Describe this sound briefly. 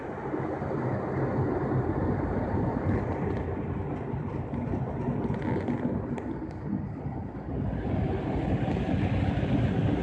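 Automatic car wash working over the car, heard from inside the cabin: water spraying and machinery running as a steady rushing noise.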